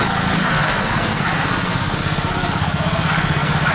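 An engine running steadily with a low, fast, even throb, a little louder in the first second as a motorcycle passes close by.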